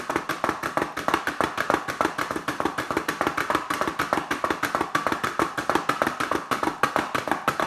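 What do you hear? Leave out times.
Homemade pellet drum made of two paper plates on a wooden spoon handle, twirled back and forth between the palms so two balls of foil on strings beat on the plates.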